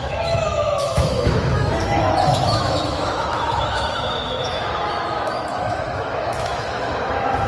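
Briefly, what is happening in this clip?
Indoor volleyball rally on a hardwood gym court: the ball being struck, sneakers squeaking on the floor several times, and players calling out. It all echoes in a large hall.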